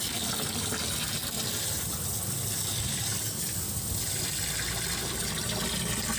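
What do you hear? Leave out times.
Water gushing from a pipe into a fish pond, splashing steadily onto the surface.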